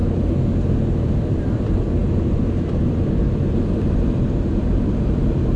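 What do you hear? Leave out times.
Steady cabin noise of a Boeing 717-200 in flight: a rumble of airflow and the rear-mounted Rolls-Royce BR715 turbofans, with a steady low hum underneath.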